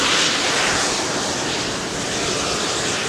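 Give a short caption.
Volcanic fumarole roaring steadily as steam and sulphur gases escape from the hot crater floor.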